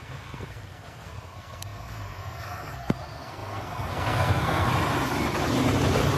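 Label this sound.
SUV engine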